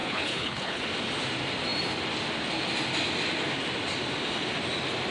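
Inside an R160A subway car running through a tunnel: the steady noise of the wheels on the rails and the car in motion.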